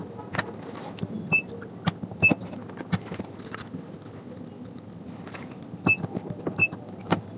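Handheld spot-welder pen firing pulses into nickel strip on 18650 lithium-ion cells: sharp snaps as each weld fires, with short high beeps from the welder. The welds come in two runs, with a pause around the middle while the pack is repositioned.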